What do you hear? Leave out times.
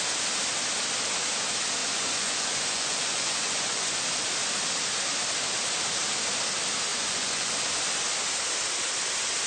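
Steady rush of a tall waterfall, about 70 metres high, falling into the forest below.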